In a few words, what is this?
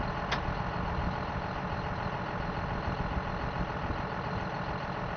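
tractor engine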